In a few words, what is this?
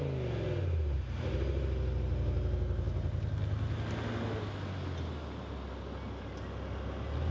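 car exhaust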